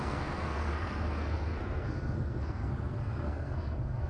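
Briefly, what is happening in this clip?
Wind buffeting the microphone on an ultralight trike's wing during its approach and landing roll on grass.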